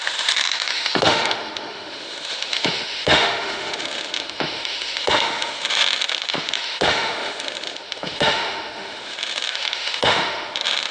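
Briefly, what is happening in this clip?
Fireworks going off.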